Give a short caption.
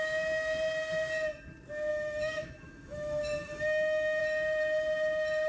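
Disneyland Railroad steam locomotive's whistle blowing a series of about five blasts, mostly long with a couple of short ones between.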